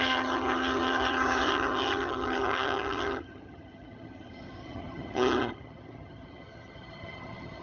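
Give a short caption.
Union Pacific Big Boy 4014 steam locomotive and its train rumbling past.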